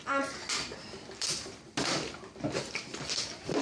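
A partly filled plastic water bottle, tossed in a bottle flip, strikes the wooden tabletop with a sharp knock about halfway through and falls onto its side, a failed flip. A second, heavier knock comes near the end.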